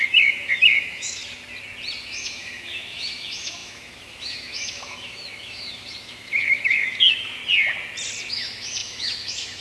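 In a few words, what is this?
frying oil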